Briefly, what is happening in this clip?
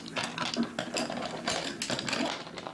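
Pencils and markers clicking and clattering as they are handled and set down on a wooden tabletop: a quick, irregular run of light taps, a few louder knocks among them.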